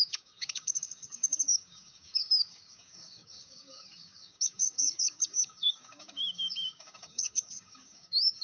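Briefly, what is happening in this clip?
Male crimson sunbird (konin) singing: a fast, high-pitched string of sharp, piercing notes, quick sweeping chirps and rattling trills, delivered in rapid bursts.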